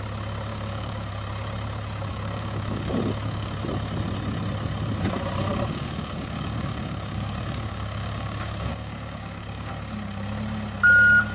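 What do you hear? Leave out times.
Heavy truck engine idling steadily.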